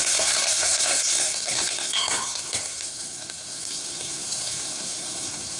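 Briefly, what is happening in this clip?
Tadka sizzling in hot oil: cumin and mustard seeds, green chillies and curry leaves frying in an aluminium pot, with crackles and a steel ladle stirring and scraping against the pot.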